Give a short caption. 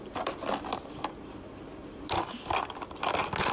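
Hands rummaging in a small box of odds and ends: small objects clicking, rattling and knocking against each other and the box.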